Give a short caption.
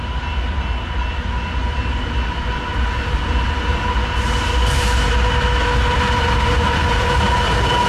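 BNSF diesel freight train approaching.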